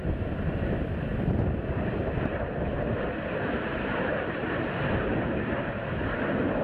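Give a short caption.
Business jet's rear-mounted turbofan engines at takeoff thrust: a loud, steady jet roar as the aircraft lifts off and climbs away.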